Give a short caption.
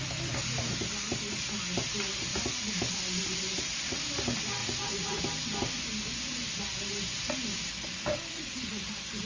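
Beef pieces sizzling as they fry in oil in a large metal pot, with a metal spoon stirring them and knocking and scraping against the pot now and then.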